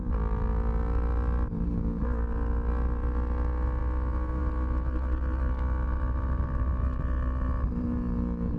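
Yamaha YZF-R25 parallel-twin engine through a Pro Speed MF Black Series aftermarket exhaust, pulling hard under acceleration. The note breaks briefly for upshifts about half a second and one and a half seconds in, then rises slowly in pitch on a long pull, with two short dips near the end.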